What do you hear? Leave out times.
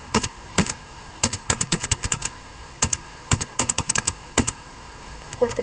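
Computer keyboard keys pressed in irregular single taps and quick runs, about twenty in all, as data is keyed into accounting software.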